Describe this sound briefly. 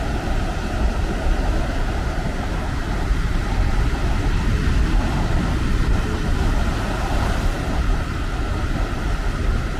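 Baltic Sea surf washing steadily onto the beach, with wind rumbling on the microphone.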